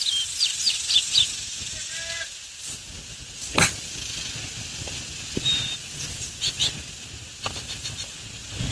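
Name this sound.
golf club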